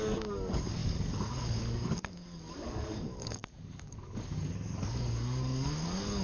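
Racing stand-up jet ski's two-stroke engine revving hard, its pitch rising and falling over the chop. About two seconds in it drops away for roughly two seconds amid a few sharp slaps and spray. Then it revs back up.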